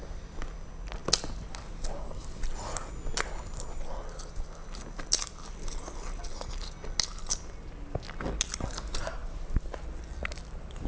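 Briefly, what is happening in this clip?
A person biting and chewing bread, with irregular crisp clicks and crackles.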